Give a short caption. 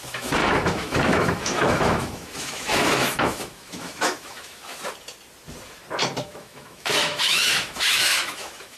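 Cordless drill driving screws into the wall.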